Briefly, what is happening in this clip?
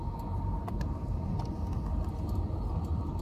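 Airbus A320-214 cabin noise in flight: the steady rumble of the CFM56 engines and airflow heard from a seat over the wing, with a faint steady high hum above it.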